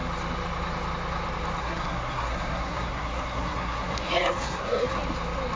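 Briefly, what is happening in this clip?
Crane engine idling steadily, a low even hum.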